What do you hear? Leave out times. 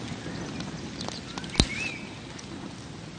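Pine-wood campfire crackling, with sharp, irregular pops.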